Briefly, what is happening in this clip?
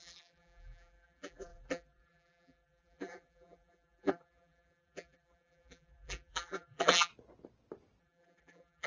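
A metal spoon scraping and pressing wet grated pulp through a small stainless-steel mesh strainer and tapping against ceramic bowls: an irregular string of short scrapes and clinks.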